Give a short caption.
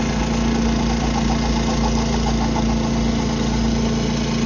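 Yard Machines two-stage snowblower's small gas engine running under load while clearing snow.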